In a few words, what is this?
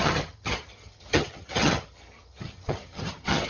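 cardboard tearing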